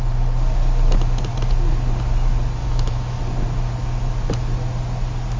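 Scattered clicks of a computer keyboard and mouse: a quick run of about four just after a second in, a pair around three seconds, then single clicks, over a steady low electrical hum.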